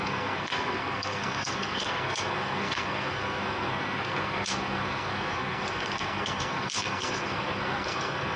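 Irregular sharp clicks and ticks of pliers and copper wire being worked at the screw terminals of a switch board, two of them louder than the rest. Behind them, a steady hiss with a low hum.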